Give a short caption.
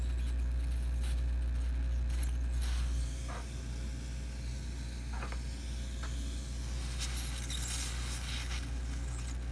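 Hot air rework station blowing on a surface-mount electrolytic capacitor to melt its solder.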